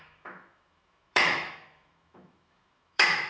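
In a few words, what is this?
knocking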